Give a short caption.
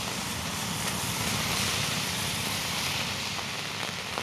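Heavy rain falling on an umbrella held overhead.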